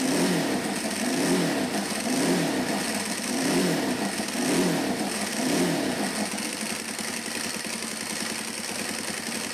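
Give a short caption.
An engine idling.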